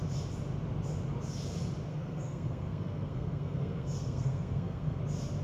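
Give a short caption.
Interior running noise of an MTR K-stock metro train: a steady low rumble from the moving car, with brief high hisses coming and going.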